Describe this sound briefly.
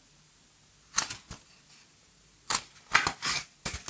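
A hardcover picture book being handled and opened: a scatter of soft paper rustles and clicks as the cover and first pages are turned, in three small clusters.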